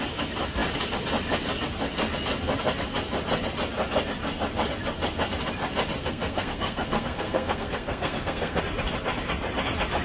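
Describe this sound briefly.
Nilgiri Mountain Railway steam train heard from aboard a coach: wheels clattering on the track under a steady steam hiss from the locomotive.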